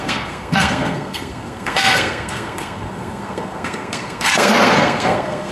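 Building site work sounds: two sharp metal clanks that ring on briefly, about a second and two seconds in, then a louder clatter lasting most of a second a little past halfway, over a faint steady low hum.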